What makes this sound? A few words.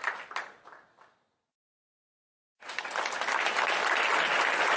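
applause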